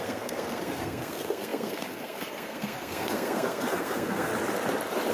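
Small waves lapping and splashing against shoreline rocks, a steady wash of water.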